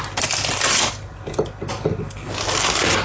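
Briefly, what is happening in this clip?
Food being plated by hand: a knife and strawberries clicking and tapping on a ceramic plate, and things set down with light knocks.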